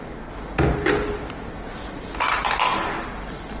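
Kitchen containers and a spoon handled on a countertop: a light knock about a second in, then a brief cluster of sharp clinks.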